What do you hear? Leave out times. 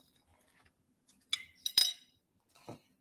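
Glass beads strung on beading wire clinking against a pressed-glass dish as the strands are moved around in it: a few sharp clinks.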